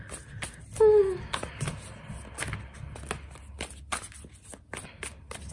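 A Light Seer's Tarot deck being shuffled by hand, cards slipping and clicking against one another in a quick, uneven run of soft ticks. A short falling hum of a voice comes about half a second in.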